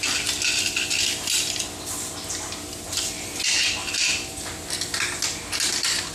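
Scattered light plastic clicks and taps of a Thomas Trackmaster toy engine being handled and set onto plastic toy train track, over a faint steady hum.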